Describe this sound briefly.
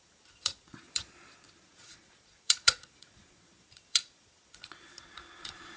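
Lock pick and tension wrench working the pins of an old Eagle pin-tumbler mailbox lock: irregular sharp metallic clicks and ticks, some in quick pairs, as the pick reaches through to the back pin.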